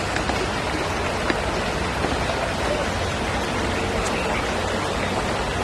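Steady, even outdoor hiss with a few faint ticks, with no voice.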